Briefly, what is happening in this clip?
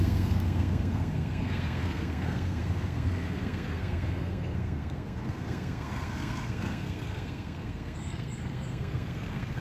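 Street traffic.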